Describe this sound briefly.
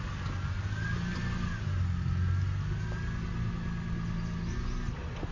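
Toyota off-road SUV driving slowly on a dirt trail: steady engine sound with tyre and body noise.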